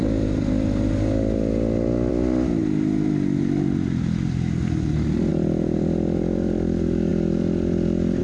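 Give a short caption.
Dirt bike engine revving hard around a motocross track. Its pitch climbs and drops again and again as the throttle opens and shuts, with stepped changes through the gears.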